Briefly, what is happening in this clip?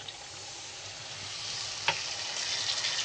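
A glass of water poured into hot fried onion-tomato masala in a kadhai.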